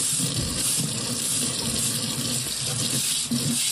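Kitchen tap running into a stainless steel sink while a stiff nylon scrub brush is worked over an oyster shell under the stream, its strokes giving repeated short scratchy sounds.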